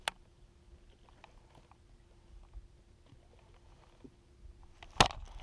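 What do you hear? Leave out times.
Handling noise right at the microphone: a few light clicks.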